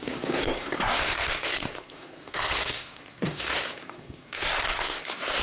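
Paper bag full of condom packets crinkling and rustling as it is handled and opened, in about six short bursts.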